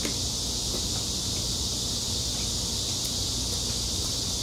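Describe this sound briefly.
A steady high-pitched hiss, like an insect drone, runs throughout. Over it come a few faint scattered clicks and crackles of a cooked shrimp's shell being peeled by hand.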